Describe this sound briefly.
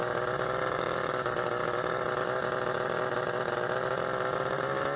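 A 45 hp two-stroke boat engine running hard at a steady high pitch. The pitch dips briefly and climbs back several times.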